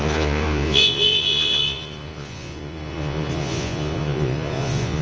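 Road traffic running, with a short, high-pitched horn toot about a second in.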